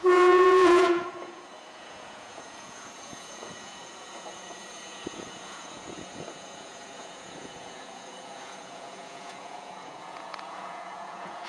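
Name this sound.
steam locomotive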